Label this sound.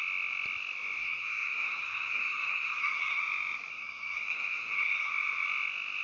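frog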